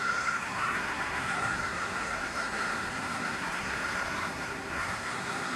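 Hand-held gas torch burning at full flame, a steady loud hiss with a high whistle, its flame blown through a Yamaha YZ125's exhaust silencer to burn out the old packing.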